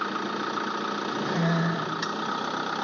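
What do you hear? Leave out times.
A vehicle door shuts with a sharp knock.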